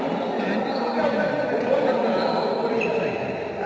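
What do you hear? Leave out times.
Voices of players calling and talking in a large sports hall during a doubles badminton rally, with sharp racket strokes on the shuttlecock a few times.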